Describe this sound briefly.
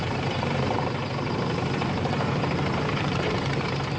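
Bentele BBT 650 drum wood chipper running under its onboard engine with a steady heavy drone, chipping brush and branches pulled in by its spiked feed roller.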